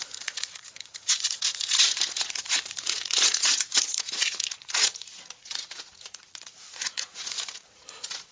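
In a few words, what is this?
card pack wrapper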